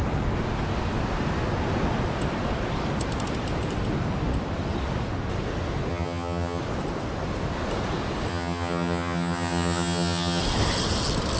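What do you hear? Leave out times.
Wind buffeting the microphone over surf washing against a rock ledge: a steady, rumbling rush of noise.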